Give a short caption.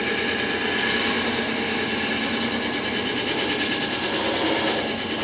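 Wood lathe running with a turning tool cutting a spinning wooden vessel.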